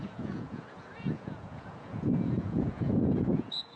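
Geese honking, a run of short calls that grows louder in the second half, with a brief high whistle near the end.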